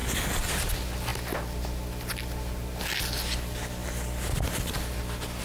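Cloth face mask rustling and being handled close to a clip-on microphone as it is pulled on and adjusted over the face and ears: scattered soft clicks and rustles, with a short knock about four and a half seconds in, over a steady low hum.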